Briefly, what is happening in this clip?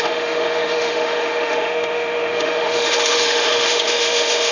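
Benchtop drill press motor running steadily while its bit drills into a plastic ping pong ball held in a 3D-printed jig.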